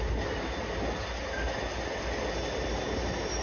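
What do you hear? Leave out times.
A train of stainless-steel passenger carriages rolling slowly away over the yard tracks, wheels rumbling and knocking over rail joints and points.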